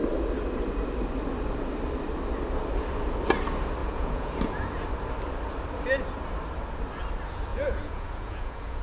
troisvierges, tennis court
At a tennis court. Two boys playing and then finishing their match. in the distance a train passing by.
Troisvierges, Tennisplatz
Auf dem Tennisplatz. Zwei Jungen spielen und beenden dann ihr Match. In der Ferne ein vorbeifahrender Zug.
Troisvierges, court de tennis
Sur un court de tennis. Deux garçons jouent et terminent leur partie ; au lointain on entend passer un train.
Project - Klangraum Our - topographic field recordings, sound objects and social ambiences
Troisvierges, Luxembourg